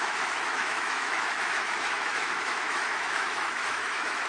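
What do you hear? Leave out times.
Congregation applauding steadily after a climactic line of the sermon.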